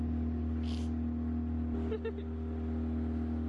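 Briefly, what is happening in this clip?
Small motorboat's engine running steadily at speed, a constant low drone with a steady pitch.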